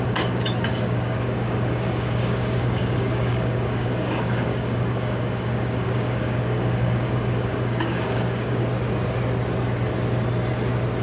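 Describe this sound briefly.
Rolled ice cream cold-plate machine humming steadily from its compressor, with occasional sharp clicks of metal spatulas tapping on the steel plate.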